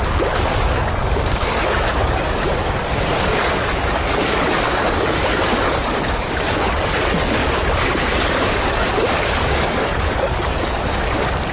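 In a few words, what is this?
boat on water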